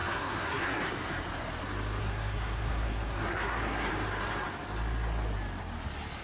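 Mahindra XUV500's engine running hard in first gear, its note stronger from about two seconds in, while the front tyre spins freely without grip on black ice and slush, with a hiss of slush thrown up by the wheel.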